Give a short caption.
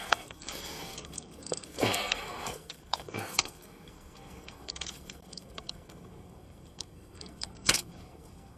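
Bamboo stalks and leaves rustling and scraping as someone climbs down through a bamboo clump, with a few sharp knocks of stalks and gear.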